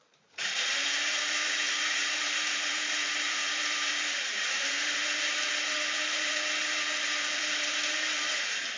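Small electric blade grinder grinding caraway seeds: the motor starts about half a second in and runs steadily for about eight seconds, with a brief hitch in its hum about halfway through, then stops near the end.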